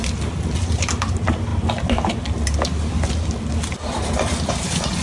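Silicone spatula stirring thickened chocolate mousse batter in a metal saucepan: irregular soft clicks, taps and scrapes against the pan, over a low steady hum.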